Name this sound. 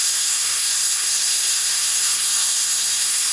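die grinder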